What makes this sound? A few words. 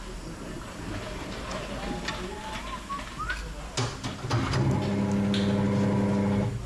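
tyre changer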